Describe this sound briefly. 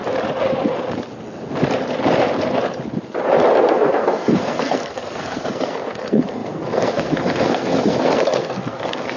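2013 Norco Truax mountain bike descending fast on a packed dirt and gravel trail: tyres rolling and crunching on the dirt and the bike rattling, with sharp knocks over bumps.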